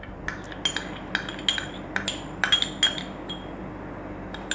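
Light clinks and taps of kitchenware against glass as ghee is poured and scraped from a small glass bowl into a glass bowl of flour: a quick run of clinks over the first three seconds or so, and one more near the end.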